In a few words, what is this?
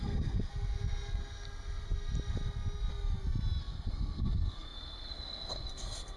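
model airplane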